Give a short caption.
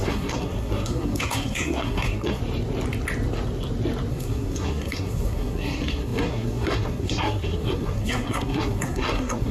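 A person eating close to the microphone.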